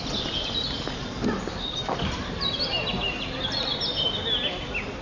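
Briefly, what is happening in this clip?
Several songbirds chirping and singing in the trees, with quick repeated chirps and short sweeping notes throughout, over a low murmur of people's voices.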